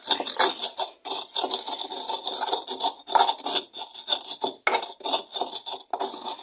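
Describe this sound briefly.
Pestle grinding dry mole seasoning in a green glazed clay molcajete: quick, gritty scraping strokes against the rough inside of the bowl.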